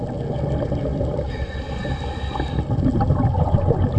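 Underwater sound of a diver's air bubbles gurgling over a crackling background. A thin high whine joins in about one and a half seconds in and stops about a second later.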